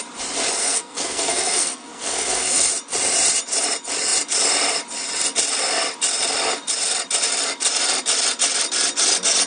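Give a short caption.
A tool cutting and scraping wood in many quick, uneven strokes, making a dry rasping sound.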